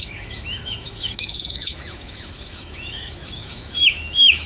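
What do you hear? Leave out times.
Birds chirping and singing: short whistled notes and chirps.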